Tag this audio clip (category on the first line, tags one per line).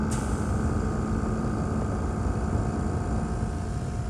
Sound effects > Objects / House appliances
air
cpap